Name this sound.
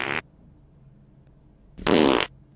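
fart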